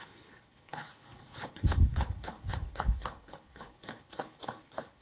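Kitchen knife slicing a red onion on a plastic cutting board: a quick, even run of sharp chopping taps as the blade strikes the board, starting about a second in.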